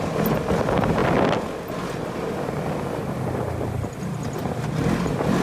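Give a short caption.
Off-road vehicle engine running steadily, with wind blowing across the microphone.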